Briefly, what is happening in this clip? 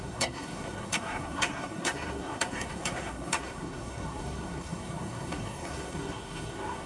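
Metal spatula and masher clattering against a large flat iron griddle (tawa) as pav bhaji is mashed and stirred.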